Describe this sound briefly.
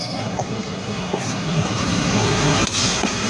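Heavy butcher's cleaver chopping country chicken on a wooden log block.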